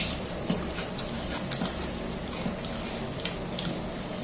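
Eating sounds from a meal of rice and fish curry eaten by hand: a few soft, wet mouth clicks and smacks of chewing, and fingers squishing rice on a steel plate, scattered over a faint low hum.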